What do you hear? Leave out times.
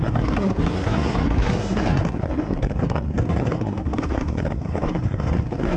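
Freefall wind rushing over the microphone of a skydiver's camera: a loud, steady roar of buffeting air.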